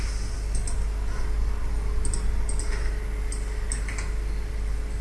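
About a half-dozen sharp computer mouse clicks, some in quick pairs, over a low steady hum.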